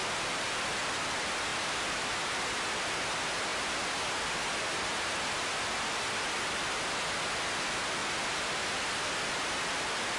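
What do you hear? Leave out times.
Loud, steady static hiss like white noise, even and unbroken, with no tones, knocks or rhythm in it.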